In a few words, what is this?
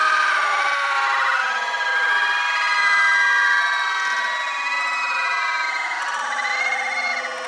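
children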